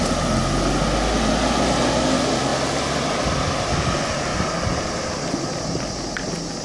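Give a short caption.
A motor vehicle passing close by.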